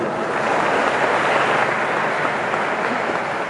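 A congregation clapping: a steady round of applause that starts suddenly and dies away just before the end.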